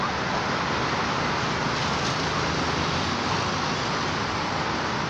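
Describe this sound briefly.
Steady background hiss with no change in level.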